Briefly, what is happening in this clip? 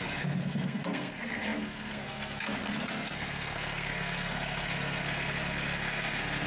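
LS compact tractor's diesel engine running steadily while its front-loader bucket pushes against a dead tree.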